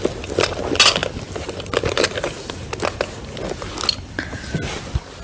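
Scattered clicks and rustling of objects being handled close to a phone microphone, as someone rummages for something.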